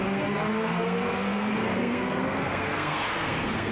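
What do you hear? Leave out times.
Lamborghini Huracán V10 engines accelerating hard, the engine note climbing in repeated sweeps and dropping back at each upshift.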